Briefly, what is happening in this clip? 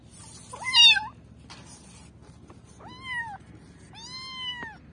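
A young kitten meowing repeatedly, high cries that rise and fall in pitch.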